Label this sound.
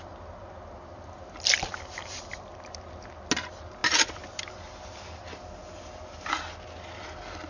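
scoop scraping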